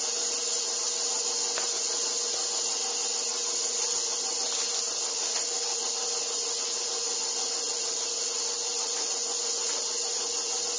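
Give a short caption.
Electric stand mixer running steadily on low speed, its dough hook turning through a wet mix of oats, milk and butter: an even motor hum with a hiss over it.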